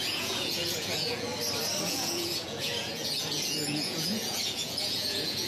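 Dense chirping of many caged small birds, budgerigars among them, with people talking in the background.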